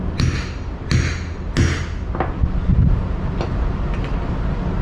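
Hammer blows on a socket against a driveshaft's U-joint yoke, driving a bearing cap into place. There are three hard, ringing metal-on-metal strikes about two-thirds of a second apart, then a few lighter taps.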